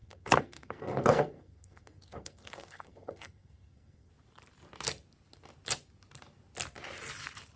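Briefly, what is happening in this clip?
Hands kneading, squeezing and stretching thick gold slime loaded with glitter and sequins: irregular sticky clicks and pops, with several stretches of denser crackling.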